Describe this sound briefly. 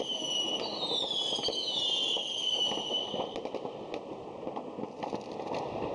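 A city-wide barrage of fireworks: a dense, continuous crackle of firecrackers and distant bangs.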